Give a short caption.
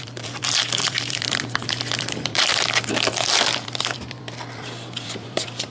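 Foil trading-card pack torn open by hand.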